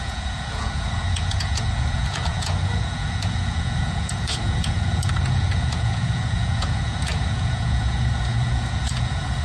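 Scattered light metal clicks and ticks, about a dozen spread irregularly, of a box-end wrench and screwdriver working against a rocker-arm adjuster lock nut as it is tightened during a valve adjustment, over a steady low hum.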